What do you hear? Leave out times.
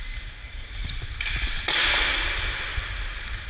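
Ice hockey skate blades cutting and scraping the ice stride after stride.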